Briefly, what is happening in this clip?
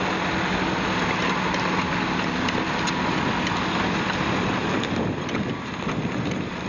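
John Deere 6215R tractor's six-cylinder diesel engine running steadily under load while pulling a Kuhn reversible plough through the soil.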